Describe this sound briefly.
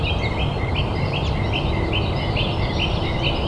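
Small birds chirping in quick, repeated short notes over a steady low background rumble.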